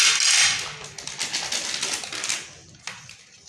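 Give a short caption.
Plastic candy wrappers crinkling and tearing, and small sugar-coated chocolate buttons rattling out of their packet onto a plate.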